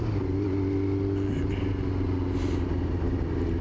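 Yamaha YZF-R6's inline-four engine running at steady cruising revs, its note dipping slightly just after the start and then holding steady.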